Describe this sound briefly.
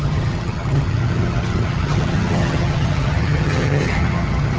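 Road traffic on a busy city street.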